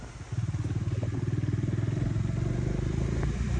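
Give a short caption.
Motorcycle engine running under way on a rough gravel road, heard from the rider's seat. Its pitch rises a few times as the bike picks up speed.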